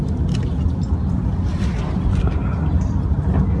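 Strawberry leaves and stems rustling as hands push through the plant's foliage, a scatter of faint, short crackles over a steady low background hum.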